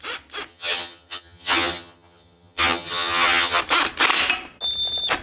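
Cordless impact driver running nuts down onto bolts: several short bursts, then two longer runs of about a second each, as the nuts are snugged up. A brief steady high whine about five seconds in.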